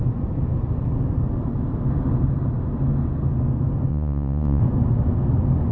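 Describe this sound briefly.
Steady road and engine rumble heard from inside a moving car's cabin.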